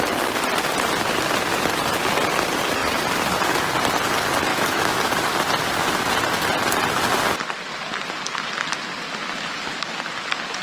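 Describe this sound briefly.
Steady rain hiss.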